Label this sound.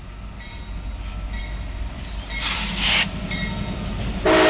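freight train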